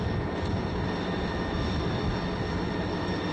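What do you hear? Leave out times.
Diesel-electric freight locomotive running as it approaches and passes beneath.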